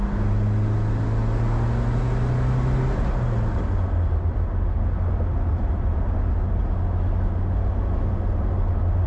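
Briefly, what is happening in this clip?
Turbocharged Toyota 22R-E four-cylinder engine of a 1993 Toyota pickup, heard from inside the cab while driving. It runs at a steady low drone.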